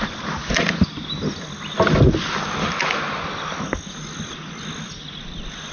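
A few sharp clicks and a dull low knock from fishing tackle and the hull of a small boat as a lure is cast and worked, over a faint, steady high insect drone.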